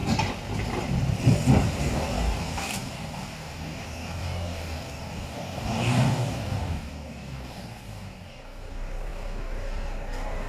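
A four-wheel-drive ute's engine working as it crawls up a rocky, rutted track, rising in loud surges about one and a half seconds in and again around six seconds in, then settling into a steadier low drone near the end.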